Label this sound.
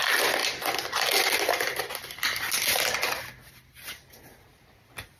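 booster pack wrapper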